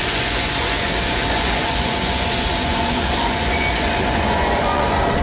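A Blue Line subway train with Mitsubishi GTO-VVVF inverter drive slows to a stop at an underground platform: a steady rumble of wheels and running gear with a faint hum from the drive. Two sharp clicks come near the end.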